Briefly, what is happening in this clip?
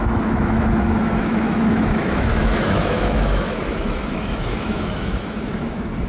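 A road vehicle passing.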